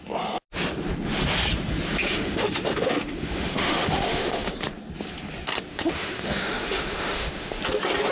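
Rustling and handling noise from heavy winter jackets and gear moving close to the microphone, with a few soft clicks and knocks scattered through it.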